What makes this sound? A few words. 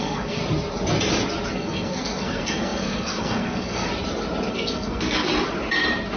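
kitchenware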